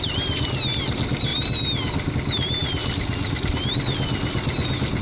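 A small boat's outboard motor running under wind and water noise, with high-pitched squeaks that rise and fall, one every second or so.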